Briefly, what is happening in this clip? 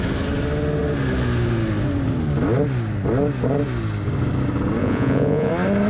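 The turbocharged two-stroke 800 twin of a 2019 Arctic Cat M8000 mountain snowmobile, revving up and down again and again under throttle as the sled ploughs through deep powder.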